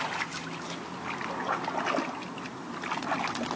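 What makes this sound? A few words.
water splashing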